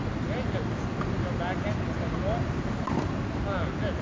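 A tennis ball struck by a racket once, a sharp pop about three seconds in, over faint distant voices and steady background noise.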